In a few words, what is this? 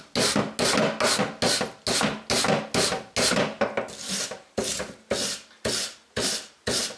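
wire brush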